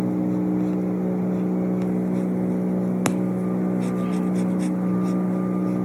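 Paintbrush working thick paint on canvas, soft scratchy brushing with a sharp tap about three seconds in and a few light dabs a second later, over a steady low electrical hum.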